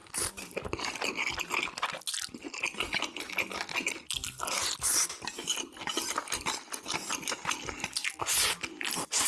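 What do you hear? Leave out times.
A person chewing and crunching mouthfuls of black-bean sauce noodles and green onion kimchi close to the microphone, a continuous run of quick wet crunches and chewing sounds.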